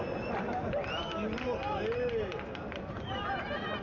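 Football players calling and shouting to one another on the pitch in short, separate calls, over a low murmur of a small crowd.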